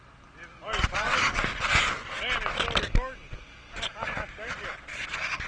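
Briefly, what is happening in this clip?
Muffled rustling and knocking from a GoPro lodged inside a pumpkin, with faint distant voices.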